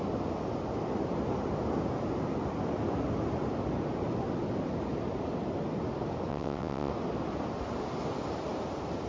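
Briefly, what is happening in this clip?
Ocean surf breaking on a sandy beach and washing up the shore: a continuous rush that swells and eases with each set of waves.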